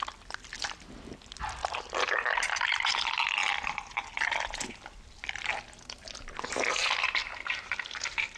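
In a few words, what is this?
slime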